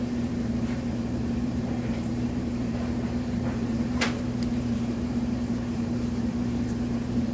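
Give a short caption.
Steady low hum.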